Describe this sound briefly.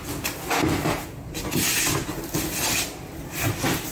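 Scattered clicks, knocks and rustles of a large cardboard shipping box being handled and unpacked, its plastic strapping worked at and the cardboard pushed and shifted.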